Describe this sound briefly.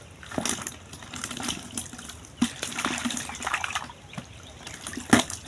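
Hands splashing and sloshing in shallow muddy pond water while groping through the mud for fish.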